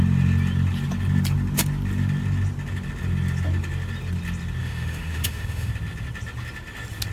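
Low steady rumble of a car engine running nearby, slowly fading toward the end. A few faint sharp clicks come as a corncob pipe is relit with a lighter.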